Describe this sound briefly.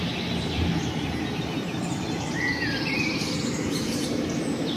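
Birds chirping on and off over a steady low outdoor background hum.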